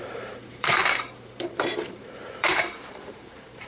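Handgun magazines being set down onto a pile of pistols and magazines and clacking against each other: a loud clatter about a second in, another near three seconds, and a few lighter knocks between.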